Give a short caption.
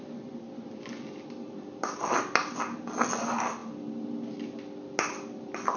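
Ground coffee being tapped and shaken out of a small metal container into a paper filter in a ceramic dripper: three short bursts of rattling and pattering, each starting with a sharp metallic tap.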